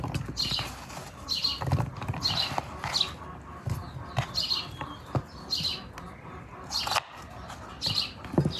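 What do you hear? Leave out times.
Small birds chirping over and over in short, high notes, with a few soft knocks in between.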